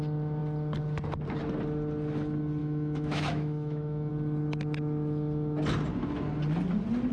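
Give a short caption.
Garbage truck engine running steadily.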